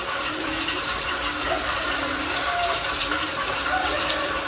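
Heavy rain falling on a concrete yard, a steady hiss with scattered sharp drips and splashes.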